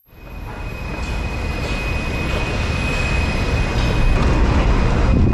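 Rumble of a Onewheel rolling over rough asphalt with wind rushing over the microphone, and a faint steady high whine on top. It starts about half a second in, builds steadily and is loudest near the end.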